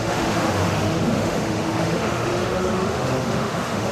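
Bees buzzing among wisteria blossoms, a steady hum with a murmur of visitors' voices behind it.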